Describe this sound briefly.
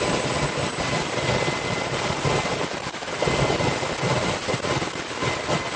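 Syton AH130 ultralight helicopter's Solar T62 gas turbine running steadily, heard from inside the cockpit: a constant high turbine whine over the rushing noise of the rotor, as the helicopter hovers low and lifts off.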